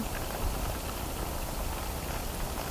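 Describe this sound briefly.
Steady low rumble of wind on the microphone and tyres rolling, from a tandem bicycle being ridden along a woodland track.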